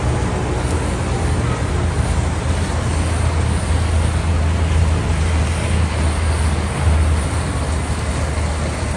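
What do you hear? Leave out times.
Steady roaring of a handheld blowtorch flame searing beef skewers on a grill, with a deep rumble underneath.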